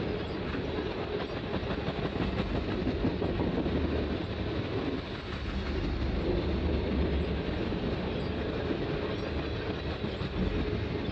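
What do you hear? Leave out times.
Coal hopper cars of a freight train rolling past, their steel wheels clicking over the rail joints in a steady run of clickety-clack over a continuous rolling noise.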